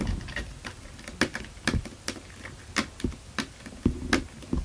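A cat's claws scratching and catching on a carpet-covered scratching mat as it stretches, giving irregular sharp clicks and scratches.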